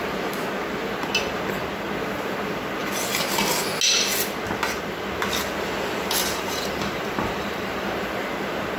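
Steel spoon clinking and scraping against steel cookware as thick milk-fudge mixture is spooned into a dish: a few light clinks, the loudest about four seconds in.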